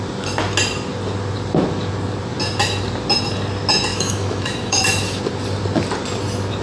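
Metal cutlery clinking and scraping against a ceramic bowl while eating, in scattered light taps every half second to a second, with one sharper knock about one and a half seconds in.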